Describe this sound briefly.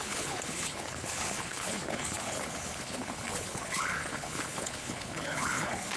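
A group of people walking on an asphalt road.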